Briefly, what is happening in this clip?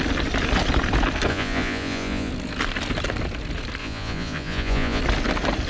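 Calibre Sentry mountain bike ridden down a rough dirt trail.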